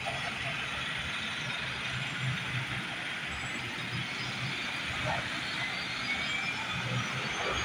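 Double-decker bus engine idling at a stop, a steady low hum under the general noise of a bus terminus.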